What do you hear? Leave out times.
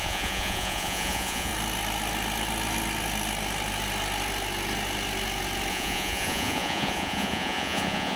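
Swaraj tractor's diesel engine working hard under load, pulling a loaded trolley through deep mud. Its note runs steady.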